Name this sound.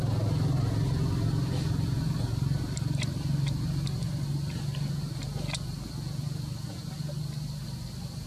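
engine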